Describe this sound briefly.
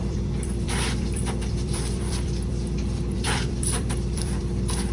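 Soft scattered rustling and crunching of dry panko breadcrumbs under a plastic-gloved hand as a shrimp is pressed and turned in a metal bowl, over a steady low electrical hum.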